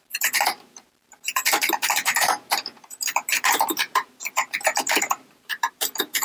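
Computer keyboard being typed on: a run of faint, irregular keystroke clicks as a command is entered at the Windows command prompt.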